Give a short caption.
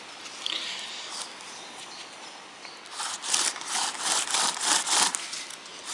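Bow drill at work: a poplar spindle grinding in a poplar fireboard, driven by a bow with a twisted elm-bark string, in quick rhythmic back-and-forth strokes.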